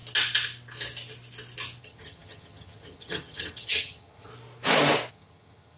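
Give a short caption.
Metal engine parts and hand tools clinking and clattering on a workbench in separate short bursts.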